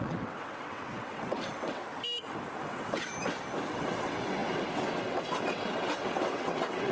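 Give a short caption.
DR1A diesel multiple unit with a track measurement car approaching and drawing steadily louder, its diesel running.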